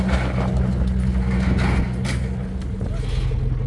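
A heavy engine running steadily at idle, with a few short clatters over it.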